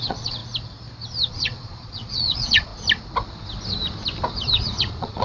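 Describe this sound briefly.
Chicks peeping.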